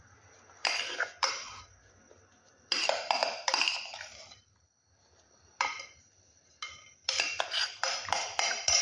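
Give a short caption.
Spatula scraping beaten egg whites out of a glass bowl, in repeated scrapes and clinks against the glass.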